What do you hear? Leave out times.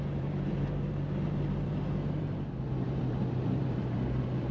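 Inside a car's cabin at highway speed: steady road and wind noise, with a low hum that steps up and down in pitch a few times.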